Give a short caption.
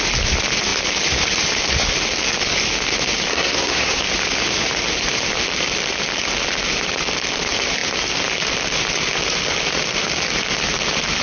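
Steady rain falling on a surface: a dense, even hiss of many drops ticking.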